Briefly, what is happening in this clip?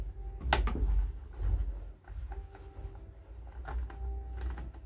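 Hand-tool clicks and knocks on a chainsaw's plastic top cover as a screwdriver works at its fastenings.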